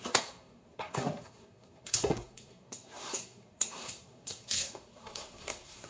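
Cardboard trading-card boxes knocking and sliding on a table, with the loudest knock about two seconds in, then plastic shrink-wrap crinkling and tearing as a sealed box is unwrapped.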